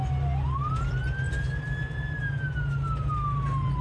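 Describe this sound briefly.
Fire truck siren wailing.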